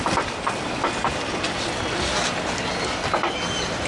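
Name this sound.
knocks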